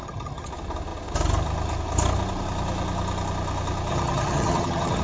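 Swaraj 855 FE tractor's three-cylinder diesel engine running steadily while driving a PTO-powered mulcher through paddy straw. About a second in the drone turns suddenly louder and deeper, with a sharp knock, and a second knock follows a moment later.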